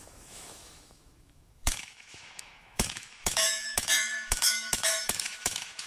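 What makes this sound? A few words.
suppressed pistol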